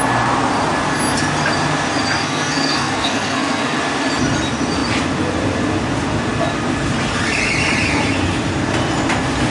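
A 71-630 tramcar running on rails, heard from the driver's cab: a steady rumble and hiss of the wheels and running gear.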